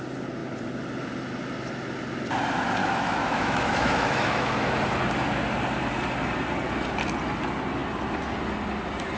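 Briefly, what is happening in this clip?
An AR-15 magazine being handled.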